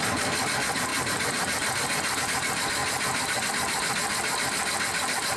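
Porsche 914's air-cooled flat-four being cranked over by the starter at a steady, even rhythm without catching, for a spark check on an engine that won't start; the cranking starts suddenly and runs unchanged.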